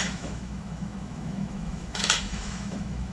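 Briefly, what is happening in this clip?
A few faint, scattered plastic clicks and small rattles: key springs and keycaps being handled and fitted into an Amstrad CPC464's plastic keyboard frame. A low steady hum runs underneath.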